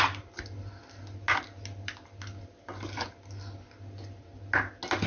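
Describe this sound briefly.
Silicone spatula stirring chicken pieces through a wet buttermilk marinade in a glass bowl, with occasional knocks against the glass.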